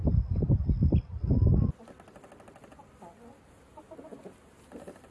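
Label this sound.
chicken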